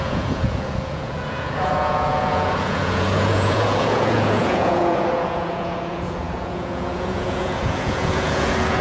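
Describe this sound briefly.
Tow trucks and other vehicles in a convoy driving past one after another, the engine and road noise rising and falling as each goes by. Vehicle horns sound several times as they pass.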